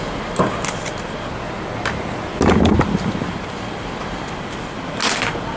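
Small hard objects being handled and set down on a work surface: a light click, a louder brief clatter about two and a half seconds in, and another sharp knock near the end.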